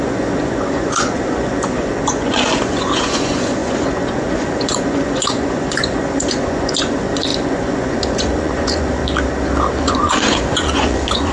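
A person biting and chewing a crunchy Chex Mix breadstick piece: faint, irregular sharp crunches.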